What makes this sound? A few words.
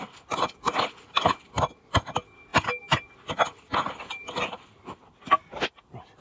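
pick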